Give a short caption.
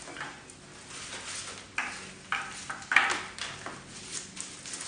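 Fiber rush (twisted paper cord) rustling and swishing in irregular strokes as a coil of it is passed around the wooden chair rails and the strand pulled through, with a few light knocks.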